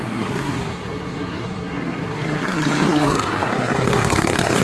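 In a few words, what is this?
motorcycles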